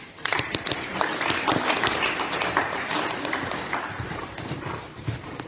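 Horse's hoofbeats at a canter on sand arena footing, a quick run of strikes that grows loud about half a second in as the horse comes close and tails off toward the end as it moves away.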